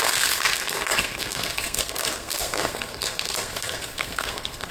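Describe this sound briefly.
Plastic bag of hotcake mix crinkling and rustling as it is handled and opened, with many small crackles and clicks.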